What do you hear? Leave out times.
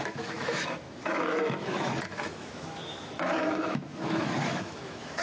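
A large ladle stirring biryani rice in a big cooking pot, with repeated rasping scrapes against the pot's side and bottom and an occasional sharp knock.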